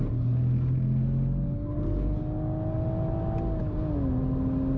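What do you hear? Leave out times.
Manual Toyota GR Supra's turbocharged inline-six, heard from inside the cabin, pulling hard on track.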